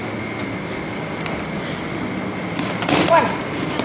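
A single sharp slap of a kick landing on a taekwondo body protector about three seconds in, followed at once by a short, falling vocal cry.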